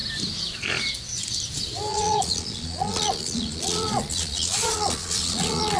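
An animal calling over and over, about once a second, starting about one and a half seconds in; each call is a short note that rises, holds and falls. It is faint, over quiet outdoor background noise.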